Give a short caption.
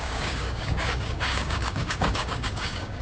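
Wet sponge rubbed back and forth in quick strokes over a leather boot sole set with wooden pegs, soaking the pegs so they swell and grip the leather.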